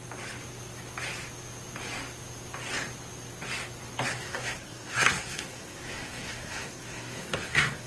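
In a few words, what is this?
spoon stirring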